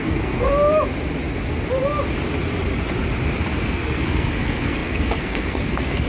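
Steady rush of a waterfall about 20 to 25 metres tall pouring into its pool. Two short hooting calls, each rising then falling, come about half a second in and again a second later, and a few light clicks of stones underfoot follow near the middle.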